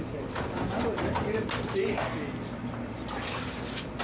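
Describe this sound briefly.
A pigeon cooing low and short a few times, over a steady low hum, faint background voices and a few sharp knocks.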